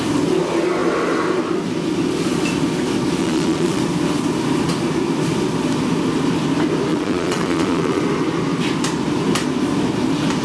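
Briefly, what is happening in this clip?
Steady, loud roar of a commercial kitchen's burners and ventilation.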